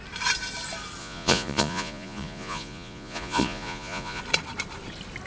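Water trickling from a hose as raw mutton pieces are washed by hand, with a few sharp knocks of the meat and metal pot.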